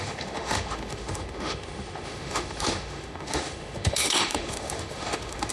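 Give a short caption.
Scissors cutting through a cardboard box and its packing tape: a string of irregular snips and crunches with cardboard rustling.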